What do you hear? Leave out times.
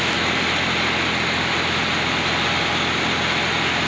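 Kinnow orange waxing and packing machine running: a steady, loud mechanical hum of its electric motors, rollers and brushes.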